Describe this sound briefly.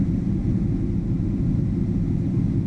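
Airliner cabin noise: a steady, unbroken low rumble of the engines and rushing air, heard from inside the passenger cabin.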